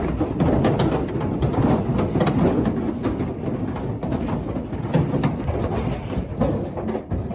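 Calves moving about inside a metal stock trailer: hooves knocking on the floor and the panels and gate rattling and banging, a dense, irregular clatter.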